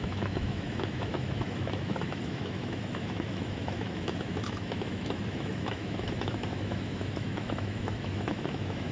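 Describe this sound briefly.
Rain falling steadily, a constant patter with many scattered drops ticking.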